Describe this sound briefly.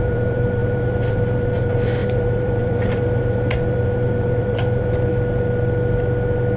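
Steady electrical hum and hiss carrying two faint steady tones.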